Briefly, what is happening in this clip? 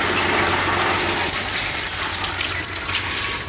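Water from a garden hose spraying and splashing onto a tractor's engine and wheels, over a steady low hum. A cluster of short, high, sharp sounds.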